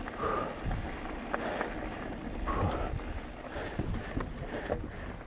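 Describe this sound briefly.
Mountain bike rolling over a rocky dirt trail.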